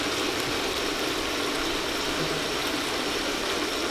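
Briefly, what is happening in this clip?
Potatoes, aubergine, spinach and tomato sizzling steadily in oil in a large aluminium pot.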